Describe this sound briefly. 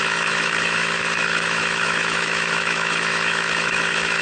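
Mini water pump's small electric motor running steadily with a hum, while water pours from its outlet pipe into a basin.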